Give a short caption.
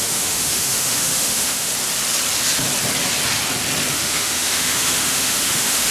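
Torrential downpour from a supercell thunderstorm pelting an asphalt road, a dense, steady hiss.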